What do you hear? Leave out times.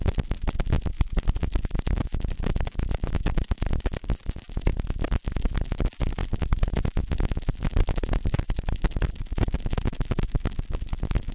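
Harsh noise wall.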